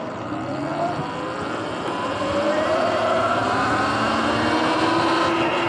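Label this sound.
electric motorbike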